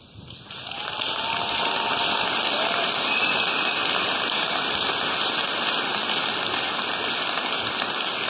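Large audience applauding, breaking out about half a second in and holding steady, with a faint cheer or two.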